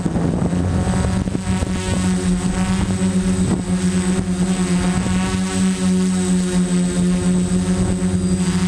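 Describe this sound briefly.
Electric motors and propellers of a small FPV drone, recorded on its own onboard camera.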